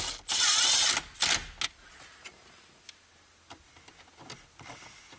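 Cordless impact driver briefly spinning a screw into a plastic dashboard: a short blip, then a run of under a second starting about half a second in, and a quick final burst. After that come only faint clicks as it is handled.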